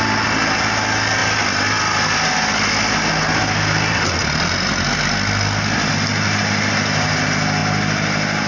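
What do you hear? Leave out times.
Ford 901 Diesel Select-O-Speed tractor's four-cylinder diesel engine running as the tractor drives off.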